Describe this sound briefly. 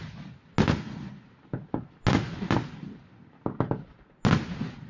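Aerial firework shells bursting: over a dozen loud bangs at uneven spacing, sometimes two or three in quick succession, each trailing off in an echo.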